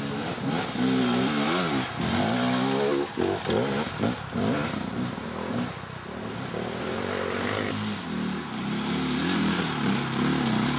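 Enduro dirt bike engine revving hard on a climb, its pitch rising and falling with the throttle, with a run of quick, sharp throttle blips about three and a half seconds in.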